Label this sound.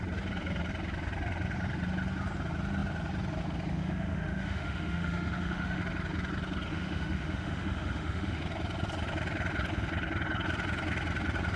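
diesel locomotive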